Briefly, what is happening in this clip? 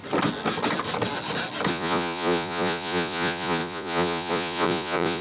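Fishing reel ratcheting in a rapid, irregular run of clicks while a hooked musky is fought on a heavy trolling rod.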